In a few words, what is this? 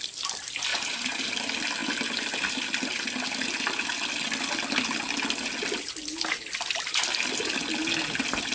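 water tap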